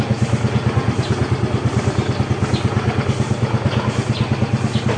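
Yamaha Mio M3 scooter's single-cylinder engine idling, an even low beat of about a dozen pulses a second.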